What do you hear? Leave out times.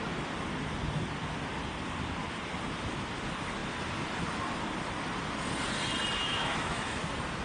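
Steady city road traffic noise.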